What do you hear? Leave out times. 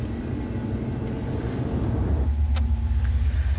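An engine running with a low, steady rumble, like heavy machinery working.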